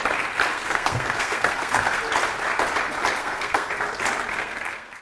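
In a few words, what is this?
applause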